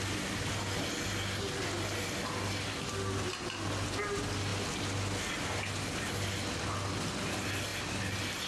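Milking machines running in a dairy shed: a steady hiss of vacuum and water, with a low hum that throbs on and off in a regular rhythm, typical of milking-machine pulsators. A couple of light knocks about three and a half seconds in.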